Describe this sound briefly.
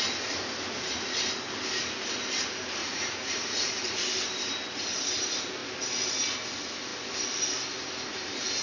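Double-stack container cars of a BNSF freight train rolling past on a curve, a steady rumble of steel wheels on rail with high squeals coming and going as the wheel flanges grind against the curved rail.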